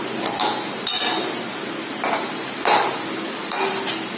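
Metal spatula clinking and scraping against a metal kadai while stirring a simmering fish curry: about seven sharp clinks, some with a short metallic ring.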